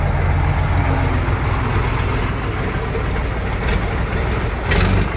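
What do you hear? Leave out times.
Large truck engine idling steadily close by.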